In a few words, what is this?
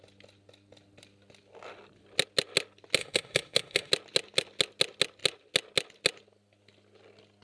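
paintball marker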